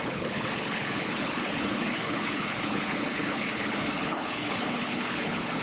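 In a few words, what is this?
sawmill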